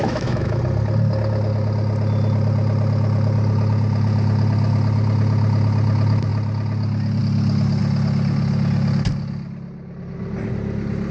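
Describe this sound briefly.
John Deere 6125M tractor's diesel engine cold-started at 16 °F with no block heater or glow plugs.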